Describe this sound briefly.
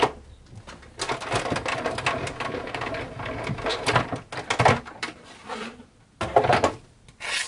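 Manual die-cutting machine being cranked, a die passing through its rollers: scattered clicks.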